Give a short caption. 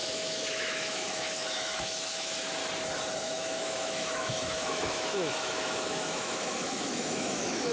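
Parkside wet and dry vacuum cleaner running steadily with a constant whine as its nozzle works over carpet.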